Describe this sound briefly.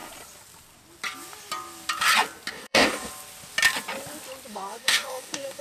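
Metal spatula and ladle scraping and knocking against a large wok as noodles are stir-fried, with irregular sharp strikes over a steady sizzle of frying.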